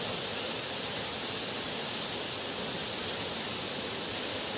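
Fast floodwater of a swollen river rushing and churning past a bridge pier, a steady, even rush of noise.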